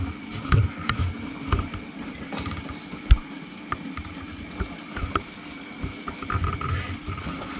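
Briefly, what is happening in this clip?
Steady low hum and faint water sound from a running aquarium, broken by scattered light knocks and rustles.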